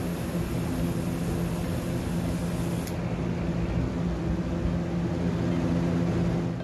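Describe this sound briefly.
Airbrush hissing as it sprays clear top coat, over the steady hum of its air compressor.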